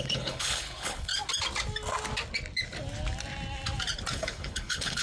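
A goat or sheep bleating: one drawn-out bleat about three seconds in, among scattered light knocks and clatter.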